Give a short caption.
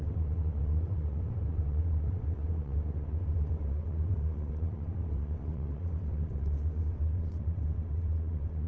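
Steady low rumble of a car's tyres and engine, heard from inside the cabin while driving along the road.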